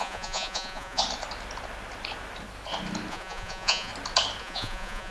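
Typing on a computer keyboard: quick, irregular keystrokes, faint and close to the microphone.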